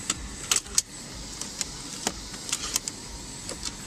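Light plastic clicks and knocks from a car's dashboard trim and pop-out cup holder being handled, scattered through the whole stretch, over a steady low rumble.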